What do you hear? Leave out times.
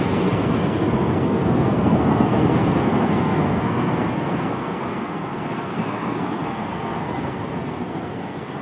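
Surf breaking and washing up a sandy beach, a steady rush of water that swells and eases.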